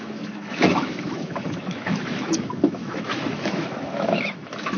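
Wind buffeting the microphone and water slapping a small fishing boat's hull, with a few sharp knocks.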